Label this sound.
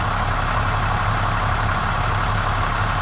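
diesel engine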